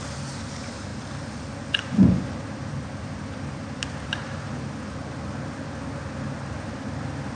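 A steady low hum, mechanical in character, with a couple of faint clicks and a brief low thump about two seconds in.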